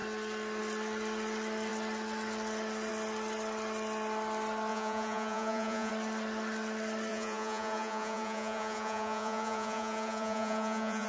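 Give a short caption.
Electric hand blender running steadily in a stainless steel pot, mixing liquid soap batter of waste cooking oil, coconut oil and lye solution toward trace.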